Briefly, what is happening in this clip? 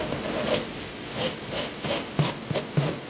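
Hand sanding of a fluted beech Festool Domino rod peg.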